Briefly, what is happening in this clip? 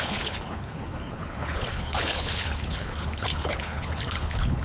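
A hooked bass splashing and thrashing at the water's surface while it is reeled in, in several bursts.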